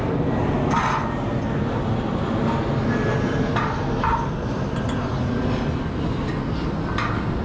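A steady low rumble with a few short knocks and clinks as a rooftop AC condenser coil is handled and shifted.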